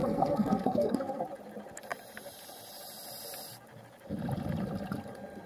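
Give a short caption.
A scuba diver breathing through a regulator underwater. Short hisses on each inhalation alternate with longer bursts of exhaled bubbles, in slow, uneven breaths.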